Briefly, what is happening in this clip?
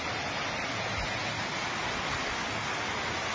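Muddy flash-flood water rushing fast down a street: a steady, loud rush of turbulent water.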